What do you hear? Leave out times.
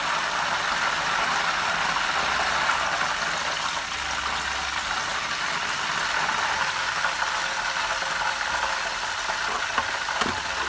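Hot oil sizzling steadily in a wok as whole pigeons are shallow-fried, a continuous even hiss.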